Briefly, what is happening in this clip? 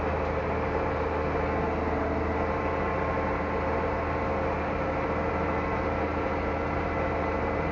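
Zetor 12145 tractor's six-cylinder turbo diesel engine running at a steady pace under load while dragging a field, heard from inside the cab as an even, deep drone.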